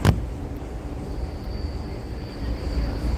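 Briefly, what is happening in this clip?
Steady low rumble of a moving passenger train heard from inside the car.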